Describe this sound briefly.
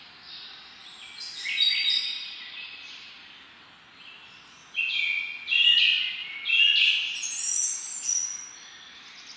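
Birds singing in the surrounding trees.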